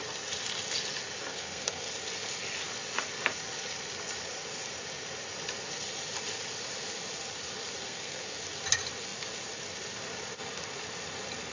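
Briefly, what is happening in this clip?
Raw chicken breasts sizzling in hot oil in a frying pan.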